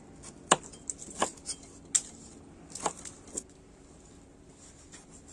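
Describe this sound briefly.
A kitchen knife cutting peeled potatoes on a wooden chopping board.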